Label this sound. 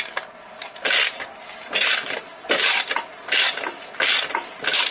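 ratchet wrench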